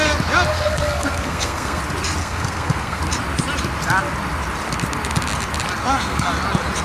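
Footballs being kicked and struck on a grass pitch, a scattered series of sharp thuds during a passing drill, with distant shouts from players.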